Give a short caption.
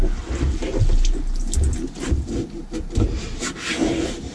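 Shop rag wiping and dabbing up standing water on top of a plastic boat fuel tank: faint, irregular wet rubbing with small ticks.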